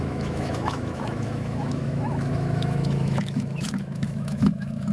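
An engine idling, a low steady hum, with a few faint clicks and knocks over it.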